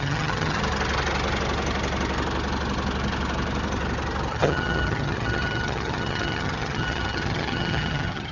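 A vehicle engine running steadily with a fast, even chug. In the second half a reversing alarm beeps about five times at an even pace. A single sharp knock comes about halfway through, and the sound cuts off just before the end.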